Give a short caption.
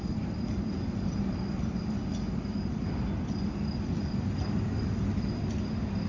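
Quayside ambience: a steady low rumble with a thin, unbroken high-pitched trill over it.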